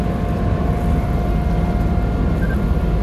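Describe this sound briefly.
The MS Chi-Cheemaun ferry's engines: a steady low rumble with a constant humming tone, unchanging throughout.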